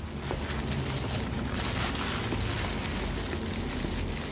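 Plastic bubble wrap crinkling and rustling as it is handled and unwrapped by hand, a steady stream of small crackles.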